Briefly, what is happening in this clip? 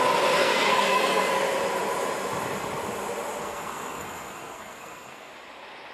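Ouigo TGV high-speed train passing through at speed.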